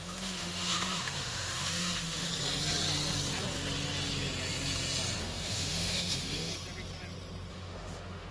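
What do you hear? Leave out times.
Steady low hum of an idling fire engine running its pump.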